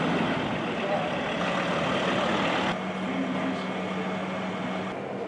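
A vehicle's engine running with a steady low hum under outdoor noise. The sound changes abruptly about two and a half seconds in and again near the end.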